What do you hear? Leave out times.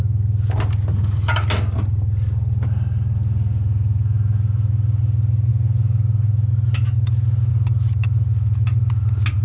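Truck running with a steady low drone of engine and road noise, with scattered light clicks and rattles.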